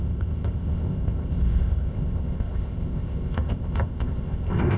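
Motor cruiser's engine running slowly with a steady low rumble, with wind on the microphone. A few sharp clicks and knocks come near the end.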